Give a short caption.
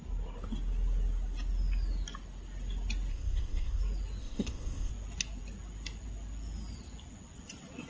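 Wet mud squelching and dripping, with scattered small clicks and knocks, as thin wooden sticks are pushed into a muddy puddle and handled to set a bird trap.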